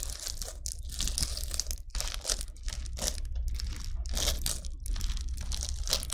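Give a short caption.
Crunchy bingsu slime being worked by hand, a dense run of irregular crackling and crunching with many small pops.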